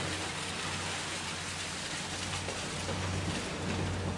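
Heavy diesel demolition excavators running, a steady low engine hum under a dense, even hiss that swells up at the start and eases off near the end.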